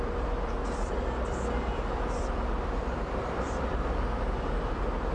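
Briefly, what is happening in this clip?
Wind and ship noise on an open warship deck.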